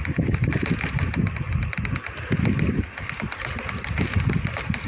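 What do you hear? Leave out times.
Wind buffeting the microphone of a bicycle rolling downhill, with dense, irregular clicking and rattling from the bike.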